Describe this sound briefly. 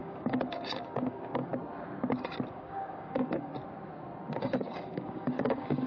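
Scattered sharp cracks of airsoft gunfire and BB hits, irregular and sometimes in quick clusters of several, over a steady hum.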